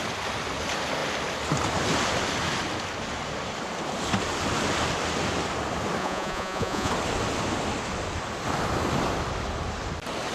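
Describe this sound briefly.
Waves washing onto a shore.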